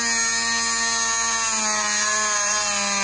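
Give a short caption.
Dremel rotary tool with a cut-off wheel cutting through an old steel heater-hose clamp: a high motor whine that sags and wavers in pitch as the wheel bites into the metal.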